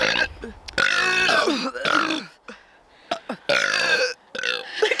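A woman burping loudly several times in a row, one burp drawn out for well over a second, from the gas of gulping carbonated Dr Pepper.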